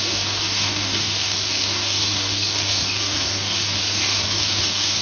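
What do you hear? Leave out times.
Pork chops sizzling as they fry in oil in a nonstick pan: a steady frying hiss with a few small pops scattered through it.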